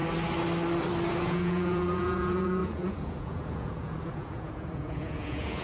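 A motor engine running at a steady pitch over breaking sea waves, cut off abruptly about three seconds in, leaving only the wash of the surf.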